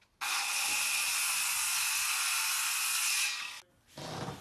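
Handheld circular saw cutting a wooden board, running steadily for about three seconds and then winding down. A brief thump follows near the end.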